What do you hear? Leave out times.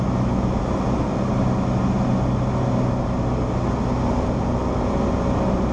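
Cessna 172SP's four-cylinder Lycoming engine and propeller running steadily in flight, a constant loud drone heard inside the cockpit.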